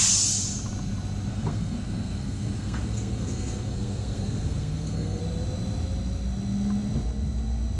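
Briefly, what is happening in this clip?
Regional passenger train heard from the driver's cab.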